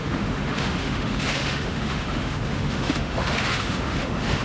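Wind buffeting the microphone in a steady low rumble, with harbour water lapping against the quay in short hissy washes several times.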